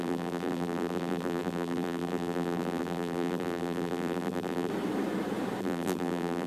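Steady hum of a parked car running with its air conditioning on, heard from inside the cabin, with a faint click about five and a half seconds in.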